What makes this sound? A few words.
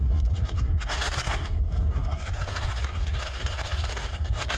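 pouring food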